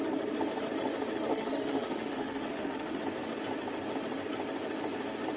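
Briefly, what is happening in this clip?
Singer C5605 computerized sewing machine starting up and running steadily, stitching a short-length decorative pattern through fabric: an even motor hum with rapid, regular needle strokes.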